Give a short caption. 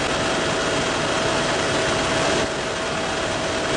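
Turbine helicopter in flight, heard from inside the cabin: a steady rush of rotor and engine noise with a constant high whine.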